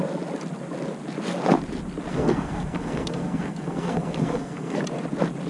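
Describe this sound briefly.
Wind buffeting the microphone over water moving along a pedal kayak's hull, with a few light knocks.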